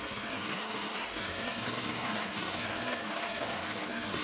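Stone crab boat's engine and trap-hauling gear running steadily, a loud, even mechanical noise with a steady hiss over it and a thin whine that fades out about a second in.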